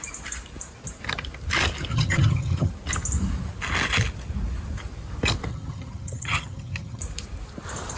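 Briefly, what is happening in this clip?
Dry sticks and split logs knocking and scraping against one another and the earth as they are stacked upright in a pit for a fire, in scattered crisp knocks and crackles.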